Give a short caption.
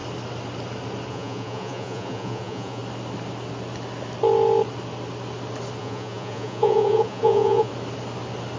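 Ringback tone of an outgoing phone call to Australia, heard over a steady line hum.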